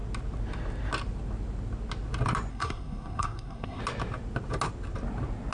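Steel screwdriver tips prodding a plastic socket outlet's pin holes and its sprung plastic safety shutters, giving a series of irregular sharp clicks and taps.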